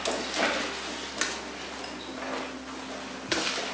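A few faint, scattered taps and clicks over a steady low hum.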